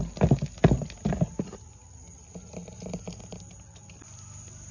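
Thick dosa batter being stirred in a bowl: about five wet slapping strokes in the first second and a half, then it stops. Crickets keep up a steady high shrill, and a low steady hum comes in near the end.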